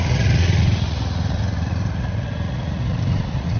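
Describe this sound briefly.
JCB backhoe loader's diesel engine working under load, its note swelling and easing as the front bucket pushes and lifts broken rock and earth, with the clatter of rocks a few times.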